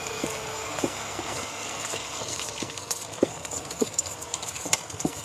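Bullock cart with wooden spoked wheels, drawn by two oxen, rolling along an asphalt road: a steady rattling rumble broken by irregular sharp clacks.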